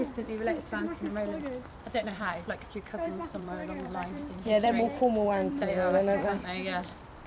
Efford Walk One: About the fort sheds and fairground families - About the fort sheds and fairground families
Plymouth, UK, 14 September, 18:35